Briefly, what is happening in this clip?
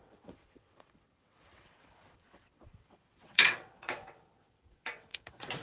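Metal clinks, scrapes and rattles from the front plow mount of a Honda 500 side-by-side as a rope is worked through it and a shackle is hooked on. The sounds come in irregular bursts with quiet gaps between them.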